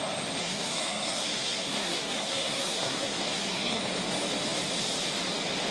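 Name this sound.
jet engine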